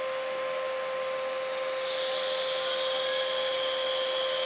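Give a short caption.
Electric drive of a 3-tonne welding positioner running its table round, a steady motor-and-gearbox whine with several constant high tones.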